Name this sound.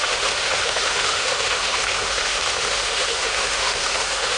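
stream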